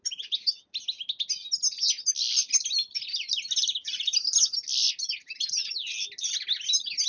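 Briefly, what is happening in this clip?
Caged finches, European goldfinches and Eurasian siskins among them, singing at once: a dense, continuous high twittering and trilling.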